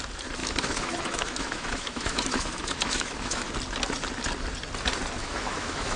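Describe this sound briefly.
Mountain bike riding fast down a rough dirt trail: wind buffeting the camera microphone.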